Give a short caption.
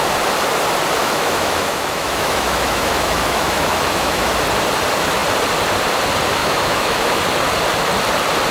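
Fast stream rushing down a steep stone-lined channel, a loud steady rush of white water.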